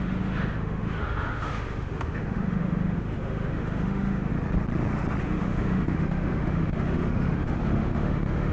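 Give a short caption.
KTM RC 390 single-cylinder engine running steadily while riding at cruising speed, with wind rushing over the microphone.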